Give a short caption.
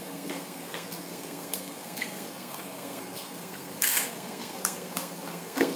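Eating sounds of a person eating fried chicken with his fingers: scattered smacks and clicks of lips and chewing.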